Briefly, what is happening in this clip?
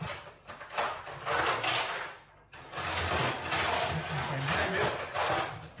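Wire whisk clattering and scraping in a pan of liquid sauce, in uneven bursts of quick strokes.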